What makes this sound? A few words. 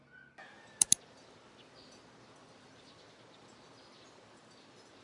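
ambience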